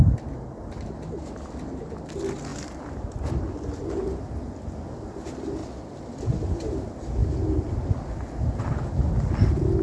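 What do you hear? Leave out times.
Domestic pigeons cooing repeatedly, in short low calls, with gusts of wind rumbling on the microphone during the first part.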